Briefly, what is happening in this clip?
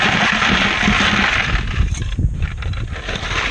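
Damp gravel rattling and grinding against a metal classifier screen with half-inch mesh.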